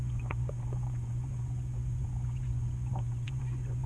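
Muffled underwater sound picked up by a GoPro Hero 7 Black submerged in a pool: a steady low hum with scattered small clicks and pops.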